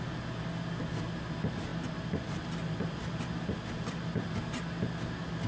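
Kitchen work sounds: a steady low machine hum, with scattered light clicks and knocks, about one or two a second, from utensils and cookware being handled.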